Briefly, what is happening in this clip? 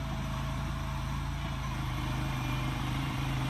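An engine running steadily, its pitch wavering slightly.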